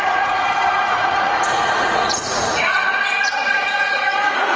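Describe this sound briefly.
Basketball bouncing on a hardwood court in a large echoing hall, under a steady droning tone held throughout.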